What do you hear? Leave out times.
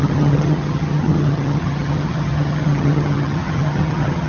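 Tow truck engine running steadily with a low rumble.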